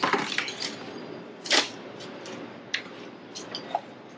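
Hard objects being handled and rummaged through: scattered light clinks and knocks, with one brief scraping or rustling burst about one and a half seconds in.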